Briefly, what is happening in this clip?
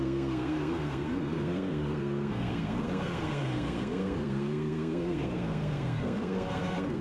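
Racing ATV's engine heard on board, revving up and down again and again as the quad accelerates, shifts and backs off around the motocross track.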